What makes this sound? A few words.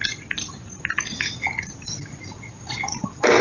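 footsteps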